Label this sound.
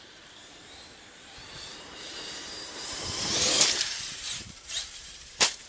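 RC truck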